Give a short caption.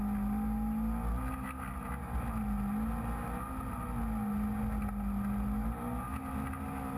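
Polaris RZR XP 900 side-by-side's twin-cylinder engine working hard in sand.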